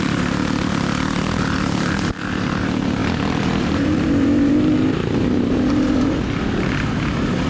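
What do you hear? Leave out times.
KTM EXC-F 350's single-cylinder four-stroke engine, fitted with an FMF exhaust tip, running steadily while the bike is ridden off-road.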